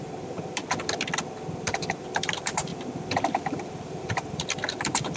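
Typing on a computer keyboard: short runs of quick key clicks with brief pauses between them.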